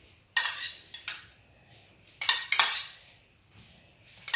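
Kitchen utensils clinking and scraping against dishes and a cooking pot in a few short clattery bouts: about half a second in, briefly around one second, a longer run around two and a half to three seconds, and once more near the end.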